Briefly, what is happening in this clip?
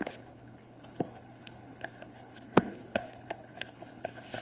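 A stir stick scraping and tapping inside a plastic mixing container of epoxy resin, held close to the microphone. It makes irregular soft clicks and scrapes.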